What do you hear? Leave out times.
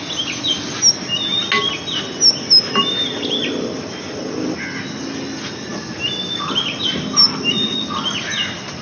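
Hens clucking and small birds chirping around a wood-fired outdoor kitchen.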